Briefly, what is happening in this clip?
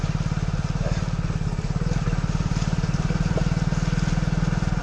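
Motorcycle engine running steadily at low speed, its low drone unchanged throughout.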